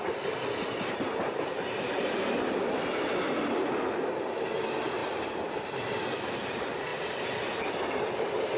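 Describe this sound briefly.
Long freight train of loaded timber wagons rolling past close by: a steady loud rumble of steel wheels on the rails with a regular clacking as each wheelset passes.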